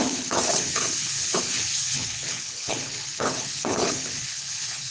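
Chopped vegetables and spice powders sizzling in a metal pan while a spatula stirs them, with a handful of short scrapes and taps of the spatula against the pan. The spice powders are being roasted until their raw smell goes.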